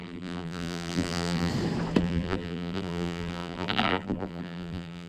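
Cardboard packaging scraping and rustling as a large solar panel is lifted and slid out of its box, with scattered knocks and a louder scrape about three and a half seconds in. A steady low hum runs underneath.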